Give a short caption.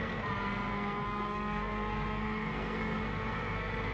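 Superkart's 250cc two-stroke engine heard onboard at racing speed.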